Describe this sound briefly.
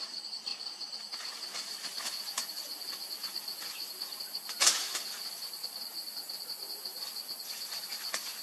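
Steady high-pitched chirring of forest insects.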